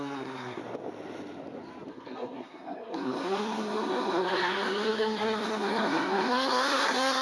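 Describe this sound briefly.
Drag-racing cars at full throttle accelerating hard away down the strip, the engine pitch climbing and dropping back at each gear change.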